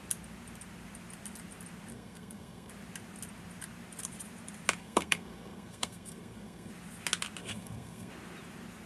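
Lock picks working inside a Miwa VM88 cam lock: faint, scattered metallic ticks, with a few sharper clicks about five seconds in and a short cluster of clicks about seven seconds in.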